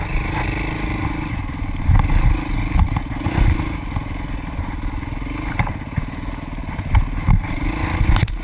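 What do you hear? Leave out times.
Off-road dirt bike engine running and revving under way, heard close from the rider's helmet camera, with frequent sharp knocks and rattles through the ride.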